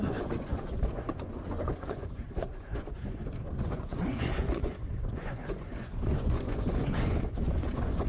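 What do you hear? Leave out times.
Wind buffeting the microphone of a camera on an e-mountain bike riding down a dirt trail, with tyre noise and frequent rattles and clacks as the bike runs over rocks and roots.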